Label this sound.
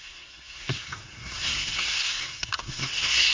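skis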